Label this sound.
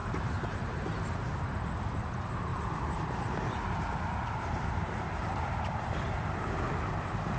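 footsteps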